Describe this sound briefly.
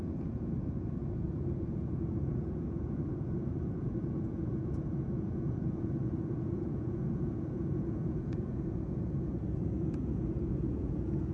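Cabin noise of a jet airliner in flight: a steady, even low rumble of engines and rushing air.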